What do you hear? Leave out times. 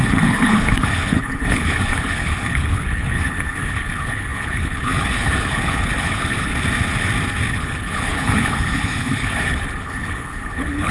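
Rushing wind on the camera's microphone during a fast speed-flying descent, a rumbling roar that swells and fades as the airspeed changes.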